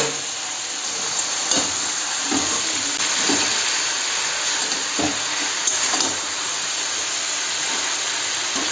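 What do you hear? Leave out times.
Vegetables sizzling in hot oil in a wok as they are stir-fried, with a metal spoon clicking and scraping against the pan from time to time.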